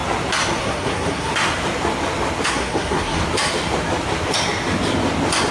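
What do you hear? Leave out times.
Steady noisy ambience of a cattle shed.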